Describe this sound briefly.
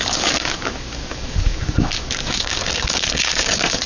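Foil wrapper of a Panini Spectra baseball card pack crinkling and tearing as it is pulled open by hand.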